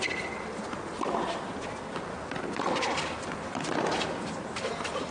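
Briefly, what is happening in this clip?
Tennis ball being struck by racquets and bouncing on a hard court during a doubles rally.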